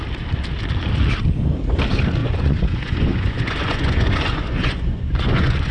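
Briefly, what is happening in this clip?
Mountain bike descending a dirt trail at speed: wind rushing over the camera microphone, tyres rumbling over the ground and the bike clattering.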